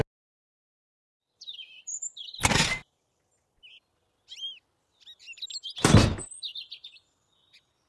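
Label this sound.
birds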